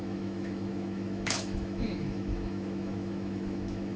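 Steady low electrical hum. A cigarette lighter clicks once right at the start, and a short hiss follows a little under one and a half seconds in.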